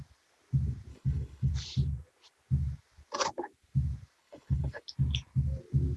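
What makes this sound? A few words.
paintbrush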